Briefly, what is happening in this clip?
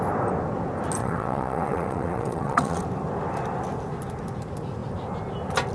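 Steady outdoor rumble with a couple of sharp light clicks, a husky's collar tags and leash jingling as it moves.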